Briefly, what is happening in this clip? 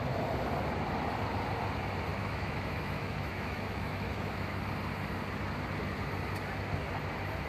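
Road traffic.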